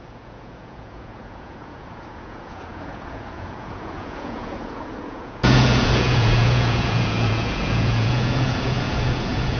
Above the Kingsway Telephone Exchange - London, (Above the Kingsway Telephone Exchange)
20 July 2009, 21:43